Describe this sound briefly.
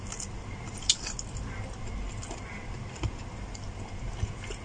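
A person chewing and biting food by hand with the mouth close to the microphone: many short soft mouth clicks.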